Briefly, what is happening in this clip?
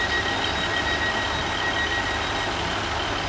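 Class 150 diesel multiple unit running at the platform.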